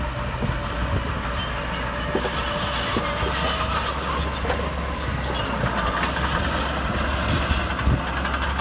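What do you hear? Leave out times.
Heavy diesel earthmoving machinery running steadily, with scattered sharp metallic clanks and knocks.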